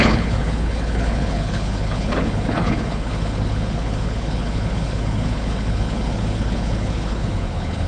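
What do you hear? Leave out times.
Tracked hydraulic excavator's diesel engine running steadily during demolition.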